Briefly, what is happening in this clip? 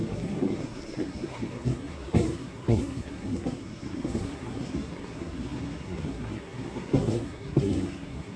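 Suburban electric multiple-unit (EMU) train running, heard from its open doorway: a steady rumble of wheels on rail, broken by irregular clacks and knocks as the wheels cross rail joints and points.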